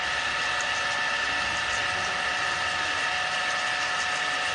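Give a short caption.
8-axis CNC drilling machine running in automatic mode, drilling pitch-circle holes in a cast housing: a steady machine whine made of several held tones, unchanging in level.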